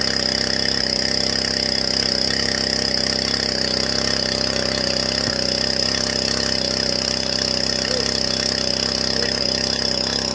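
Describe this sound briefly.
Small engine of a floating water pump running steadily, with the hiss and splash of the water jet from its outlet hose landing on the pond.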